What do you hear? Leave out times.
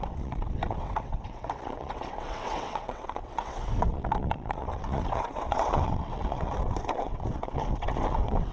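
Hockey skate blades scraping and carving across outdoor rink ice in an irregular stream of strides and stops, with wind rumbling on the camera's microphone.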